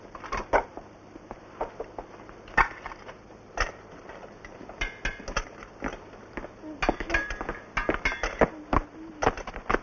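Irregular knocks and clatter, with a few short ringing clinks of bowls and crockery in the middle.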